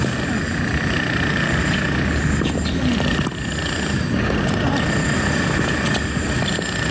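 Tennis rally under loud, steady background noise with a high steady whine running through it. A few sharp pops of racquets striking the ball stand out above it.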